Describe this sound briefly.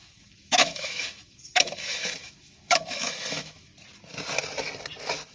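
Irregular scrapes, knocks and crunches as sludge and tangled roots are scraped and scooped out of a narrow manhole with a flat metal plate and by hand.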